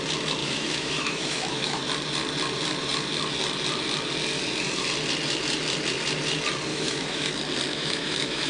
401 South Lucas Street - Early morning bathroom routine